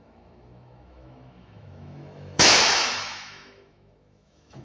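A PCP air rifle fitted with a muzzle brake fires a single shot about halfway through: one sharp crack that dies away over about a second.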